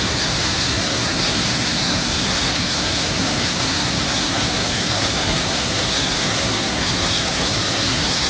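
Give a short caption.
Small waterfall pouring over rock into a pool, a loud steady rush of falling water.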